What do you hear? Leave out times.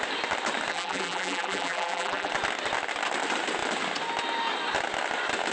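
Aerial fireworks bursting in quick succession, with dense crackling from the stars: a continuous run of sharp pops and crackles that never lets up.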